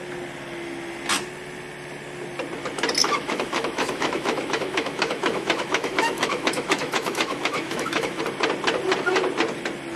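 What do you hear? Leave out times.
Komatsu PC40MR-2 mini excavator's diesel engine running under hydraulic load.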